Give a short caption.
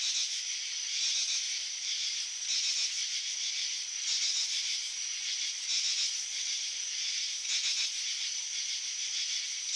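Chorus of night insects: a steady high-pitched chorus that pulses faintly, laid over the render as ambient night sound.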